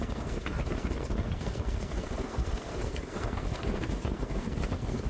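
Wind buffeting the microphone on the deck of a sailing yacht under way: a loud, uneven low rumble.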